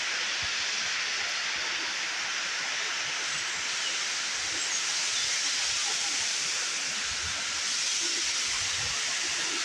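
Steady rushing hiss of the Livaditis waterfall, with soft, irregular footsteps on dry beech leaves.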